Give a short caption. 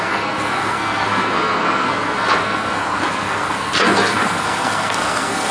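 Demolition excavator running steadily while its grapple tears at a steel roof frame.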